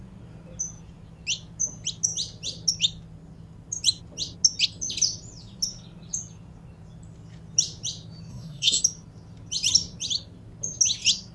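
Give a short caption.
Saffron finch singing.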